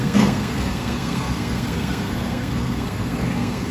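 Steady low machinery hum of a commercial kitchen, with one short, louder sound about half a second in.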